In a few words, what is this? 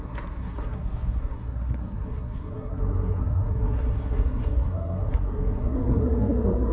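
boat engine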